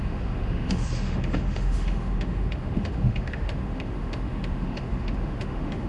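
Car interior while driving in traffic: a steady low road and engine rumble, with the turn-signal indicator clicking evenly, about three clicks a second, from about a second in.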